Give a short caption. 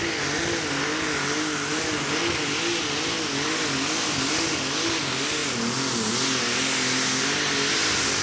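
Modified pulling tractor's engine running hard under load as it drags the weight sled.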